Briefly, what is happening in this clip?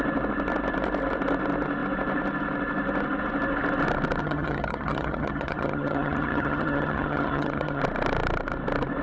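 Royal Enfield Classic 350's single-cylinder engine running steadily at riding speed, heard from on the bike.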